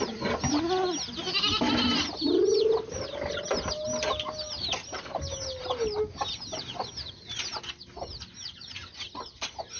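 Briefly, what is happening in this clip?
Domestic chickens clucking amid constant rapid high chirping.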